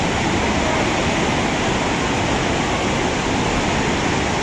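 A river in flood after a cloudburst, rushing past as a steady, unbroken noise of churning water.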